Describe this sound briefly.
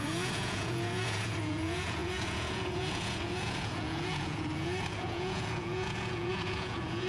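Drift cars' high-power engines revving hard in a tandem drift, the pitch swinging up and down again and again as the drivers work the throttle through the slide. Tyres squeal and skid underneath.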